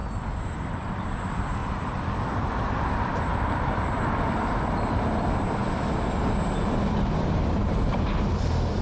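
Steady road traffic noise with low rumble, swelling louder near the end as a truck passes.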